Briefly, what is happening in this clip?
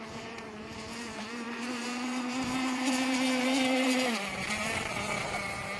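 Radio-controlled racing boat's motor running at high revs, a steady high-pitched whine that grows louder as the boat approaches.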